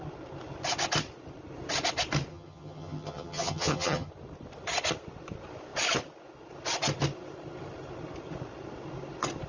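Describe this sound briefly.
Hard plastic chainsaw housing knocking and clicking as it is handled and set against other parts: a dozen or so sharp clacks, some in quick pairs or triples.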